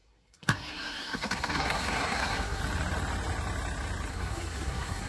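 Bus diesel engine starting: a sharp click, a brief crank of the starter, then the engine catches about one and a half seconds in and settles into a steady idle.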